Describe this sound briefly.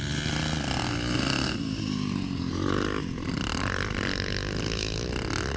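Several motocross bikes running and revving as they ride the track.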